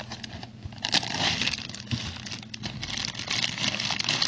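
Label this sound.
plastic bag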